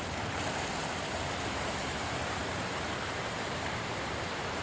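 Fast-flowing river running high with snowmelt and rain, a steady rush of water over logs and rocks with a low rumble underneath.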